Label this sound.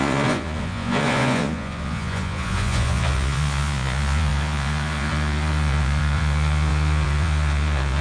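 tractor engine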